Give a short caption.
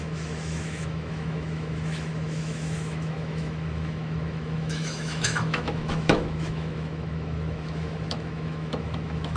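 Engine oil dipstick being wiped, slid back into its metal tube and drawn out again.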